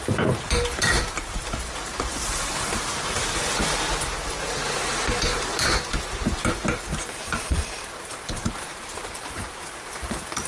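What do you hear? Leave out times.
Hammer blows on a hand impact driver set on the tight screws of a motorcycle generator stator coil.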